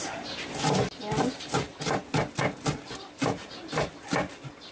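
Kitchen knife chopping green onions on a wooden cutting board: sharp knocks of the blade on the board, about three a second, starting about a second in.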